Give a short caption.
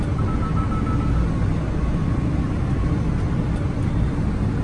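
Steady rumble and rush of air on the flight deck of a Boeing 787-9 on final approach, with a faint, intermittent high beeping tone at times.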